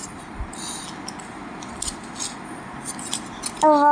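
Small hands handling stiff paper flash cards: faint scattered clicks and scratchy rustles. Just before the end a loud, steady pitched sound starts.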